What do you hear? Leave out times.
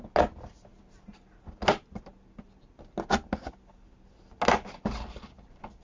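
Hand-crafting sounds from a snap-off utility knife and a steel ruler working paper and clear plastic packaging on a cutting mat: scattered clicks, knocks and scrapes, with a few short crinkling or tearing rasps.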